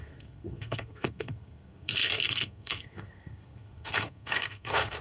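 Small craft pieces and plastic zip packets being handled on a table: light clicks, crinkly plastic rustles, one sharp click about two and a half seconds in, then a quick run of short rustles near the end.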